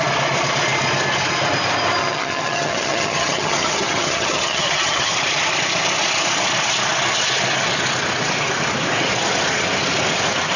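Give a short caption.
KAI CC206 diesel-electric locomotive hauling a passenger train as it approaches.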